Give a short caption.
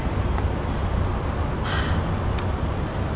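Steady low vehicle rumble.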